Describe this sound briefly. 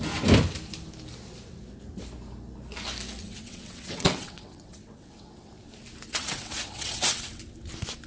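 Irregular kitchen handling sounds: scattered knocks and clicks.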